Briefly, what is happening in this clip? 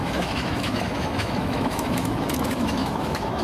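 Narrow-gauge steam train, with Hunslet 0-4-2 saddle tank Trangkil No.4 hauling wooden coaches.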